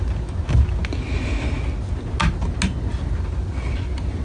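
Two sharp metallic clicks about half a second apart, a little past halfway, with a faint knock before them: the upper receiver of a Henry .22 lever-action rifle is seated back onto the frame while the lever is eased back slightly to shift the bolt.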